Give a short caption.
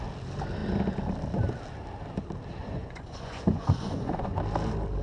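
Steady wash of water and hull noise from a plastic pedal kayak under way.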